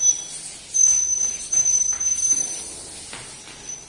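A very high, steady whistle, held for a second or two, breaking off and starting again, as a line of schoolchildren play at being a train. A few soft knocks sound under it.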